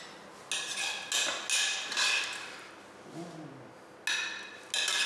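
Metal kitchen utensils clinking against a pan and plates while a dish is plated: about five sharp metallic knocks, each ringing briefly, three close together early on and two near the end.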